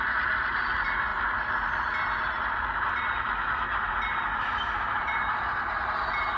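HO-scale ES44AC model's ESU sound decoder playing diesel locomotive engine sound through its small Bowser speaker, steady as the model rolls along the track; the small speaker gives it a thin, mid-pitched sound with little bass.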